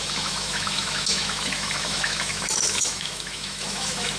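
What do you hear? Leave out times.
Potato and wheat-flour snacks deep-frying in hot oil in an iron kadai, a steady sizzle.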